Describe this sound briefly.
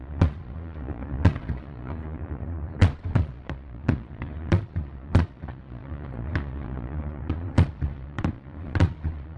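Aerial fireworks display.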